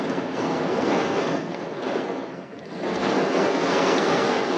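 Severe thunderstorm wind gusting with heavy driving rain: a steady rushing noise that eases briefly about halfway through, then surges back.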